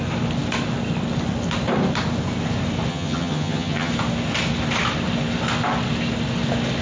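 Red spicy sauce paste frying in hot oil in a wok: a soft steady sizzle broken by irregular crackles and pops as the oil spits.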